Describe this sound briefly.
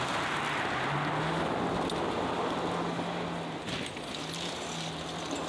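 A Lada saloon's four-cylinder engine running at a fairly steady pitch as the car slides away on loose gravel.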